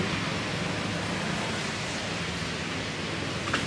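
Steady rushing noise of road traffic, with a vehicle engine's hum fading away over the first couple of seconds.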